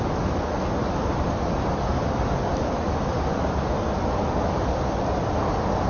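Steady, muffled background noise with no distinct events.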